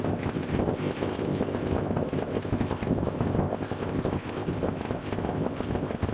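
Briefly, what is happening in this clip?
Water rushing and splashing along the hulls of a Weta trimaran under sail, with wind buffeting the camera microphone.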